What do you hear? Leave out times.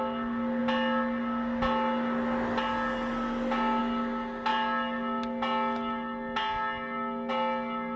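A church's great bell swinging in its tower and ringing the noon bell.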